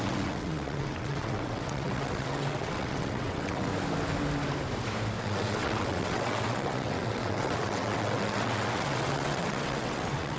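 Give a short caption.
A cabin cruiser's engine running through rough inlet water, its pitch falling and rising several times as the throttle changes, with the splash and wash of breaking waves surging loud and soft over it.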